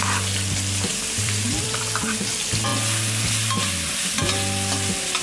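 Chopped onions sizzling in hot oil in a steel kadhai as they are tipped in and stirred with a spatula, with short clicks and scrapes of the spatula against the pan over a steady hiss. Low steady tones sit underneath.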